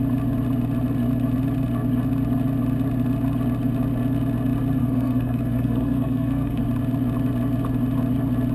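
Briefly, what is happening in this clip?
Steady low hum of saltwater aquarium pumps, picked up underwater by a camera inside the tank.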